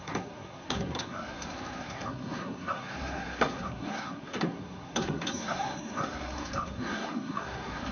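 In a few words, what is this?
machinery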